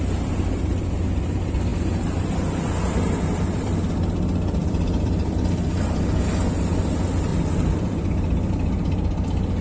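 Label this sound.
boat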